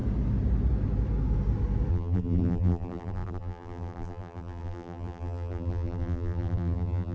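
Road noise inside a moving car: a steady low rumble of tyres and engine, easing a little about two and a half seconds in and building again a couple of seconds later.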